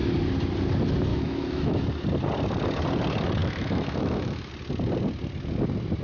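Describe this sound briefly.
Diesel tractor engine running steadily under heavy load while pulling trolleys loaded with sugarcane.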